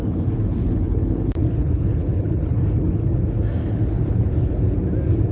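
Steady low engine and tyre rumble inside a moving car's cabin, with a short click about one and a half seconds in.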